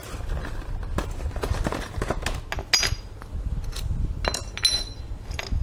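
Cast aluminium motorcycle drum-brake shoes being handled, clinking and knocking against each other and the tiled floor. There is a run of small clicks, then a few sharper ringing clinks in the second half.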